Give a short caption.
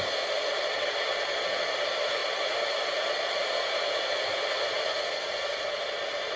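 Sony ICF-2001D receiver putting out a steady hiss of static and interference through its speaker, with no station coming through.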